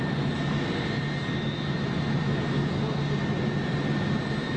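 Twin-engine jet airliner taxiing with its turbofans at low power: a steady rush with a high, even whine.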